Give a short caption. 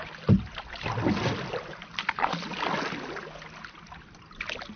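Canoe paddle strokes.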